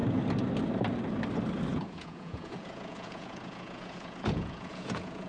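A vehicle's engine rumbling as people climb out through its open door. The rumble drops away about one and a half seconds in, leaving a quieter background with scattered knocks and a thud a second before the end.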